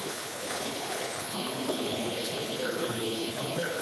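Electric RC touring cars with 13.5-turn brushless motors racing round the track: high motor whines that rise and fall in pitch as the cars speed up and slow, over a steady hiss.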